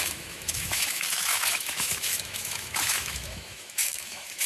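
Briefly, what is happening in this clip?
Footsteps crunching through dry leaf litter and twigs, an irregular run of crackles and snaps.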